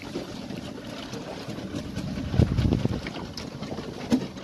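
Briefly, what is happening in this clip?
Wind and sea noise aboard a small open fibreglass boat.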